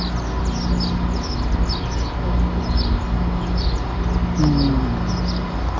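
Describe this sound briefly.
Steady low running hum of a Vitória a Minas passenger train at a station stop.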